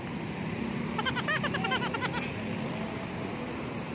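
Steady hum of heavy road traffic on a busy multi-lane avenue below. About a second in, a quick run of short, high chirping tones, several a second, lasts just over a second.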